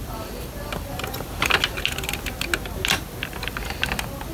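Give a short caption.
Small hard clicks and taps from a toy McLaren model car being handled, its doors being shut and opened.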